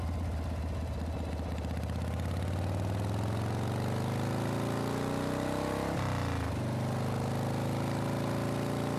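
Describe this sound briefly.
Harley-Davidson Panhead V-twin motorcycle engine under way. For the first part it runs at low, varying revs.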